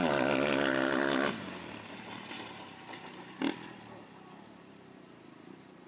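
Motocross dirt bike engine revving close by, its pitch rising and falling, then dropping away abruptly about one and a half seconds in to a faint, distant engine sound. A single short knock comes a little past the middle.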